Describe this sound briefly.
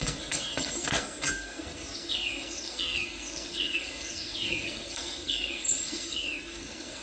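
A few sharp clicks, one after another.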